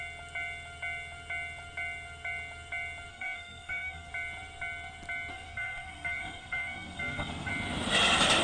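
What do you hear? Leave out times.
Japanese railway level-crossing warning bell ringing in a rapid, even repeating ding.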